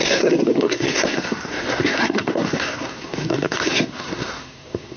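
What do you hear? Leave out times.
Trading-card display holder being handled while a card is fitted into it and closed up.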